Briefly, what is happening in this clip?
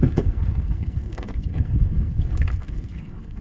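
Wind buffeting the microphone as a low rumble, with scattered light knocks and rustles as a fishing net is hauled and handled over the side of a boat.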